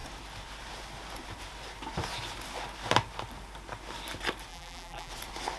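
Soft handling of a small lined fabric bag as it is turned right side out through its open zip: faint fabric rustling with a few soft clicks, the loudest about two and a half seconds in.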